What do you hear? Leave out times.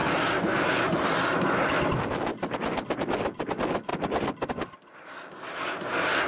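Scale steam locomotive driven by compressed CO2 instead of steam, running at full speed on rollers.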